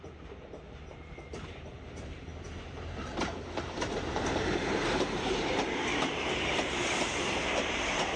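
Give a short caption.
A set of four coupled MÁV Bzmot diesel railcars approaches and passes close by. The diesel engines hum and the wheels clack over the rail joints.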